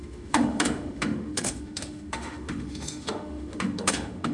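Irregular metallic knocks and clinks of metal pieces being handled and tapped, about half a dozen strokes, over a steady low hum.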